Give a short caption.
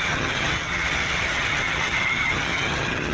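Wind buffeting the microphone of a camera mounted on a low-flying aircraft: a steady gusting roar with a faint, wavering whine underneath.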